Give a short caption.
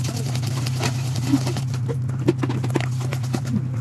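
Wire whisk stirring flour into batter in a stainless steel bowl, its wires clicking and scraping against the metal in irregular taps, over a steady low hum.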